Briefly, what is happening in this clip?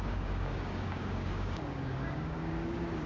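Outdoor traffic and engine noise with a steady low rumble and people talking in the background. The mix changes abruptly several times.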